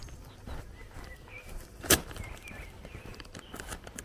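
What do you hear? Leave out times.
Footsteps walking on a grassy path.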